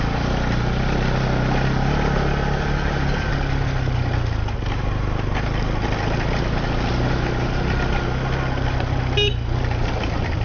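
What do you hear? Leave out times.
Motorcycle engine running while riding, its pitch rising and falling with the throttle, over a steady rushing noise.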